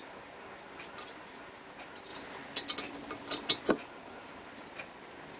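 Small metal clicks and taps of a hex key working the nut on the cutter head of a Lyman Universal case trimmer as the nut is loosened. The clicks are scattered and faint, with a few together about two and a half to three and a half seconds in and one sharper click just after.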